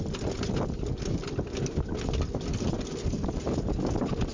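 A pony trotting in harness pulling a cart over grass: hoofbeats mixed with the cart rolling and its frame and trace chains rattling continuously, over a heavy rumble of wind on the microphone.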